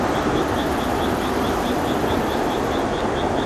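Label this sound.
ambient noise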